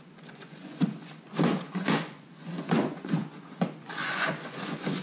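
A cardboard shoebox being handled and opened inside a shipping carton: a series of sharp knocks and scrapes of cardboard, then a rustle a little past four seconds in.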